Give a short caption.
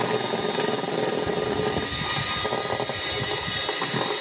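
Electric hand mixer running steadily, its beaters whipping egg whites in a plastic bowl as sugar is spooned in for a meringue.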